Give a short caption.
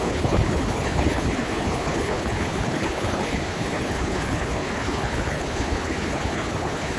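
Fast mountain river rushing over rocks and boulders: a steady, full rush of water.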